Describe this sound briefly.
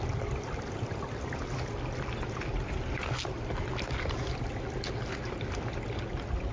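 Shallow creek water trickling steadily over rocks, under a constant low rumble.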